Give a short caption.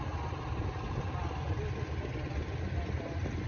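Motorboat engine running steadily under way, a continuous low rumble.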